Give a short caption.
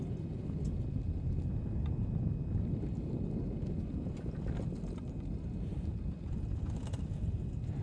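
Wind buffeting the microphone with a low rumble during a ride up on a detachable high-speed quad chairlift.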